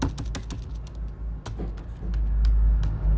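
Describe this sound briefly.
Computer keyboard typing.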